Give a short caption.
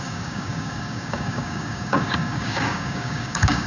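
Computer mouse clicking.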